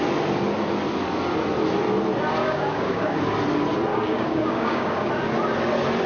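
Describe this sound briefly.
Several IMCA SportMod dirt-track race cars' V8 engines running at racing speed around the oval, the sound swelling and easing as the cars pass.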